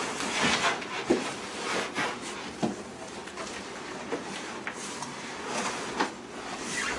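Large, heavy cardboard box being handled: flaps rustling and scraping, with a few sharp knocks, and a low thud near the end as the box is tipped over onto its side.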